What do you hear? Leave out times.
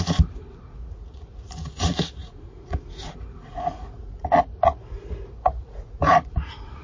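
Mora Bushcraft Black knife chopping an onion on a wooden cutting board.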